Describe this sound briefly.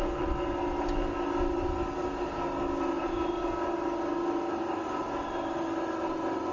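GE diesel-electric freight locomotives idling, a steady engine hum with a constant low drone.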